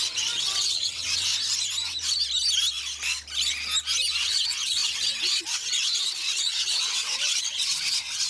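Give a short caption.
A large flock of rainbow lorikeets screeching and chattering nonstop as they feed, a dense, high-pitched din of overlapping calls.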